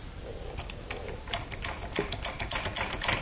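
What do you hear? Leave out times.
Irregular small, sharp metal clicks and ticks from handling a brass euro-profile lock cylinder and its key.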